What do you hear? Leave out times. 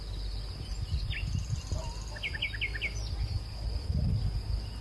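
Insects trilling steadily on one high note.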